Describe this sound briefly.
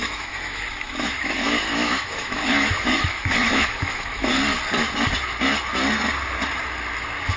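Enduro motorcycle engine heard close up from a helmet camera, revving up and down over and over as the bike is ridden over rough trail, with wind rush and rattles and knocks from the bike. Late on there is one loud, sharp knock.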